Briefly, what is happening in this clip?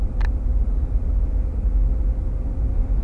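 A car driving slowly, heard from inside the cabin: a steady low rumble of engine and tyres, with a few light clicks scattered through it.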